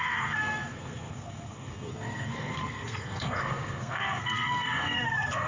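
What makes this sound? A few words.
rooster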